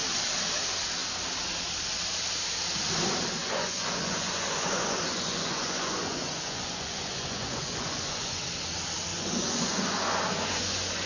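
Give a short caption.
High-pressure car-wash spray hissing steadily against a car's body, with a low machine hum underneath and small changes as the jet moves.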